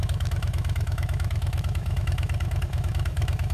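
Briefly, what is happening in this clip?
2015 Harley-Davidson Dyna Street Bob's 103-cubic-inch V-twin running through a Vance & Hines aftermarket exhaust.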